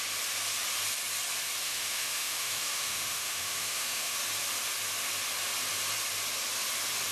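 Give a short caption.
Chunks of beef searing in hot oil and caramelized sugar in a caldero, a loud steady sizzle. Steam is rising as the meat gives off its water.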